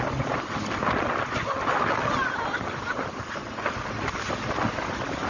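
Jet ski under way across choppy sea: wind rushing over the microphone and water spray, with the engine running underneath.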